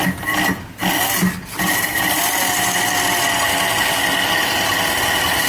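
Cobra NP-4 bell skiver running steadily with a constant whine, starting about two seconds in after a few faint handling knocks, as scrap leather is fed through the bell knife. The test cut comes out nice, clean and smooth.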